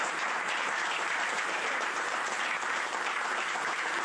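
Loud, steady applause from a crowd clapping their hands.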